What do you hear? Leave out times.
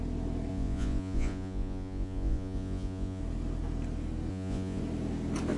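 2006 Nissan Altima's 2.5-litre four-cylinder engine idling steadily, running smoothly with no revving.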